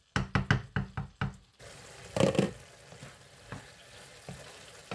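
Wooden spatula knocking against a frying pan about eight times in quick succession while stirring green beans and potatoes. Then a steady sizzle of the vegetables simmering in their spiced water, with a louder scrape of the spatula and lighter stirring taps.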